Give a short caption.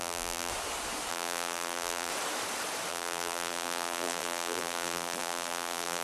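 Shallow stream rushing over rocks in small rapids: a steady hiss of running water.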